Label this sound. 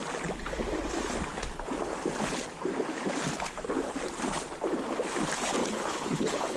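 wading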